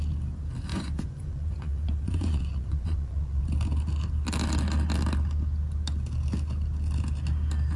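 Metal pointed calligraphy nib scratching across paper in a series of short strokes, with a longer, louder stroke about four seconds in, over a steady low hum.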